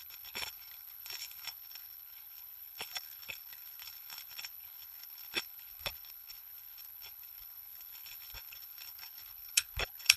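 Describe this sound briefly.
Tent stake being hammered in.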